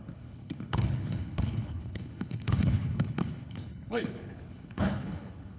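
A basketball dribbled hard on a hardwood gym floor, with several uneven bounces and the loudest near the middle, and two brief high squeaks of sneakers on the floor.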